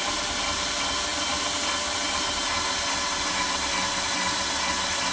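Bosch IXO cordless screwdriver running steadily at high speed, its hex-shank wood drill bit slowly boring into thick acrylic (Plexiglas). The fast, low-torque drive melts its way through the plastic, making a clean hole.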